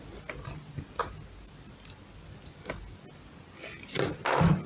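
Handling noise from a vape mod and atomizer held in the hand: a few faint clicks and taps, then a louder brief rustling knock about four and a half seconds in.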